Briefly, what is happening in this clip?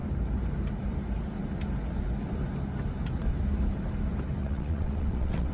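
Car road noise heard from inside the cabin while driving.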